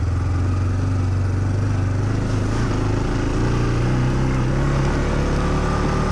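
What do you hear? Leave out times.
Off-road vehicle engine running under changing throttle, its note rising and falling.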